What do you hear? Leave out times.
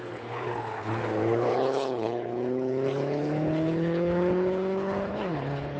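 Hill-climb race car's engine revving hard as it comes up the road.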